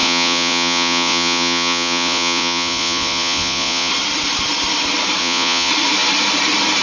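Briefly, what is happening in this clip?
Band sawmill running, its band blade cutting lengthwise through a teak log: a loud, steady machine noise.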